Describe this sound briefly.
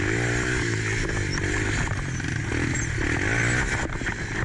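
Racing ATV's single-cylinder engine heard up close from the handlebars as the quad is ridden along a tight, rough woodland trail, the revs rising and falling over and over as the throttle is worked.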